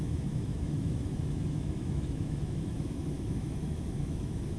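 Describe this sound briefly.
Cabin noise inside a Boeing 747 landing: a steady low rumble of engines and airflow.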